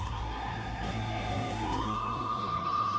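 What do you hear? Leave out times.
Police van's siren wailing.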